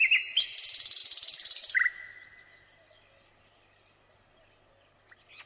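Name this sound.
nightingale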